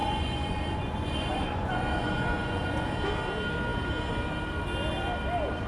Arc de Triomphe, Paris
Traffic, car horns, people
Paris, France, 24 July 2010